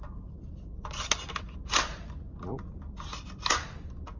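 Metallic clicks and clacks of a magazine being seated into an AR-15 pistol and its action being worked, with three louder sharp bangs among them. The magazine is failing to lock in: the gun's magazine catch will not hold it.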